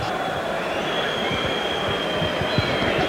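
Steady hubbub of a large indoor crowd waiting in an arena, with a faint thin high tone coming in about halfway through.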